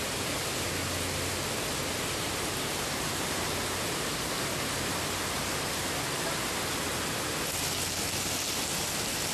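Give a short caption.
Heavy tropical rain pouring down, a dense and steady hiss of rain on grass and paving.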